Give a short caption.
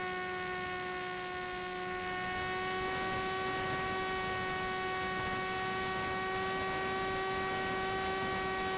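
Mini Arrow model plane's motor and propeller heard close up from the onboard camera, a high steady whine.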